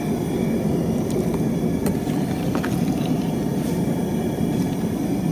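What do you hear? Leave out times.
Large metal tray of Coca-Cola hot pot broth on the boil over its fire: a steady low rumble, with a couple of light clicks of the ladle against the metal tray.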